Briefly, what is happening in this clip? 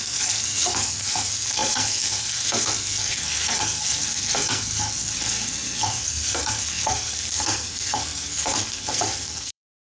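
Wooden spatula scraping and tapping against a non-stick frying pan while cooked broken wheat (dalia) is stirred and sautéed in hot ghee with cashews and almonds, over a steady sizzle.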